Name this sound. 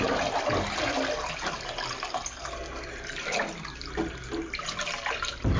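water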